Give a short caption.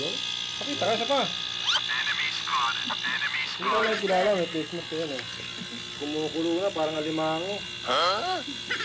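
People talking over a steady mechanical hum with high-pitched whining tones.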